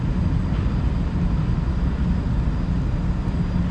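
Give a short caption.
Steady low drone of a car ferry's engines.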